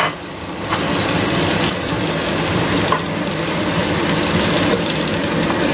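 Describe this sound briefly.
Garlic, onion and ginger sizzling in hot oil in a pan as they are sautéed, with a steady frying hiss and scattered clicks of the stirring utensil against the pan.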